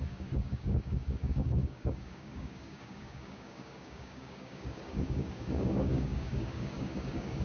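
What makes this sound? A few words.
rain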